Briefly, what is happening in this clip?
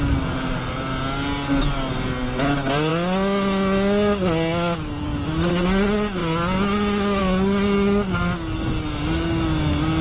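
KTM SX 125's single-cylinder two-stroke engine running hard as the dirt bike is ridden, its pitch rising and falling repeatedly with the throttle, with several brief dips.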